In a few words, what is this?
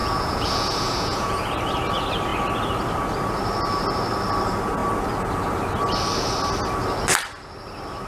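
air rifle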